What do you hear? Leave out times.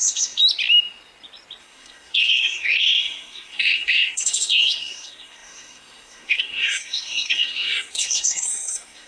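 Songbirds chirping and singing.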